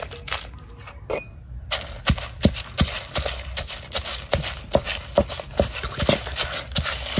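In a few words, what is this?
knocks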